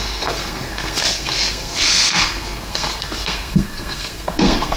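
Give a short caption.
Cables and connectors being unplugged and plugged in by hand: scattered clicks and knocks with rustling in between.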